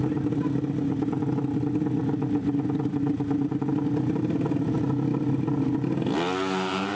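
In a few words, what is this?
motorcycle engine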